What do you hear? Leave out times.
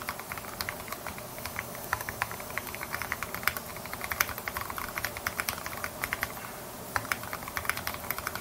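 Typing on a Tada68 aluminium-case mechanical keyboard fitted with lubed and filmed Gateron Yellow Milky linear switches, lubed Cherry screw-in stabilisers, foam in the case and MT3 keycaps: a steady, fast stream of keystrokes.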